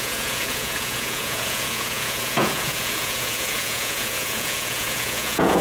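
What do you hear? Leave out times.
Steady sizzle of food frying in oil in a pan on the stove.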